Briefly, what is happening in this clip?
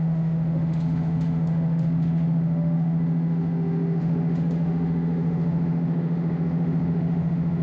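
KiHa 54 diesel railcar running, heard from inside the car: a steady low engine drone under power.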